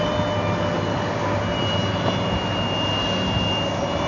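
Electric ducted fan of a small RC F-18 Hornet jet in flight at a distance: a thin high whine that is strongest in the middle, over steady wind noise on the microphone.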